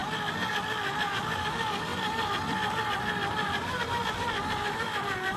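Electric deep-drop fishing reel's motor running steadily with a whine whose pitch wavers slightly.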